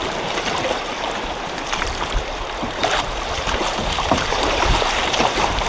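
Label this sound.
river rapids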